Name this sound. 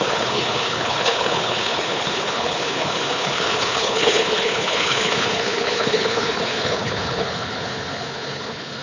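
van engine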